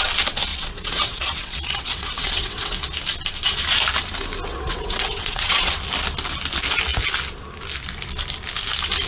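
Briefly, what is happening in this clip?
Plastic wrapping on sports-card boxes and packs being torn open and crinkled.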